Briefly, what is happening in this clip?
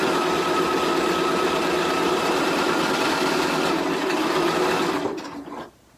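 Bernina sewing machine running at a steady speed, stitching fabric over cording to make piping.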